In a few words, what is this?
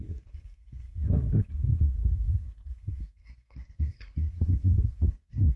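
pouring liquid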